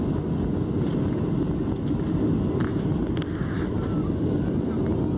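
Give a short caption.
Steady cabin noise of a Boeing 737 airliner in descent, heard from a window seat: jet engines and rushing airflow over the wing with flaps extended on approach, a constant low roar.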